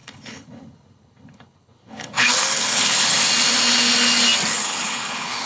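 Festool sliding miter saw started with a sharp click about two seconds in, its motor running while the blade cuts through a small wooden block; near the end the motor winds down with a falling whine. A few faint handling knocks come before it.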